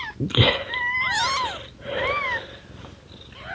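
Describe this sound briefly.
Newborn Maine coon × elf sphynx kittens mewing.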